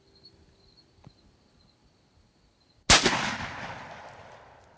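A single .308 Thompson/Center Encore Pro Hunter rifle shot about three seconds in: one loud crack that echoes away over about two seconds.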